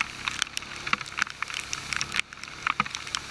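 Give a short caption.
Dense, rapid clicking of heavy rain and trail spray striking a helmet-mounted camera, over the steady running of an ATV engine under way on the trail.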